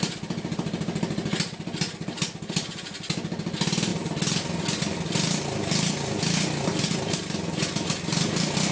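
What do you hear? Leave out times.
2007 off-brand 125cc ATV's single-cylinder four-stroke engine running loudly, its revs rising and falling.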